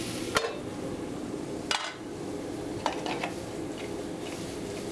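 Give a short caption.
Onions, red bell pepper and garlic sizzling steadily in a skillet over a gas burner.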